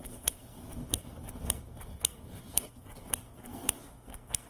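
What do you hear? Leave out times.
Scissors snipping through a sponge cloth.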